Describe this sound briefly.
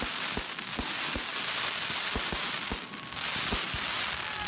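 Fireworks bursting overhead: a dozen or more sharp bangs at uneven spacing over a steady hiss of burning stars.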